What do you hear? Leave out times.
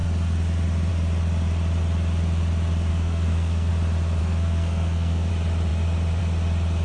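1963 Cessna 150's four-cylinder Continental O-200 engine and propeller running steadily in flight, heard from inside the cockpit as a constant low drone.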